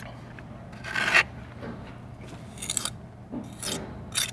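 Small trowel scraping Jahn repair mortar onto chipped terra cotta, pulling it into the edge of the patch in a handful of short scraping strokes, the strongest about a second in.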